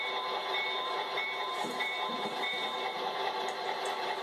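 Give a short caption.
Model diesel locomotives running slowly, their onboard sound producing a steady engine drone.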